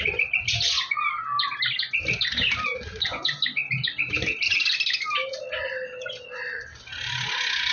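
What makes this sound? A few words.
budgerigar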